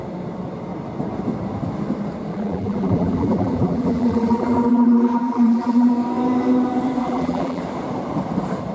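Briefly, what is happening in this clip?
Thameslink Class 319 electric multiple unit pulling away along the platform: a continuous rumble of wheels on rail.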